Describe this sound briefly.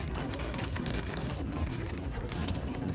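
Jet ski running at high speed over choppy water: a steady engine drone under heavy wind rush on the microphone and water noise.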